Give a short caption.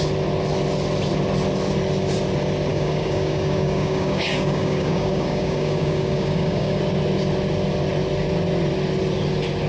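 Transperth A-series electric multiple unit running, heard from inside the passenger car: a steady electric hum from the traction motors over the rumble of wheels on rail.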